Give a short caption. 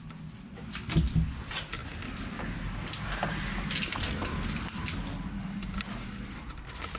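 Footsteps and body movement over a debris-strewn floor, with rustling and handling noise on the body-worn camera. Scattered knocks and crunches are heard.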